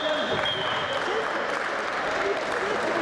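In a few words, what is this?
whistle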